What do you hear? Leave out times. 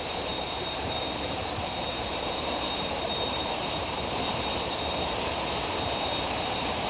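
Dive-pool sparger running: air driven up through the water, a loud steady rushing hiss.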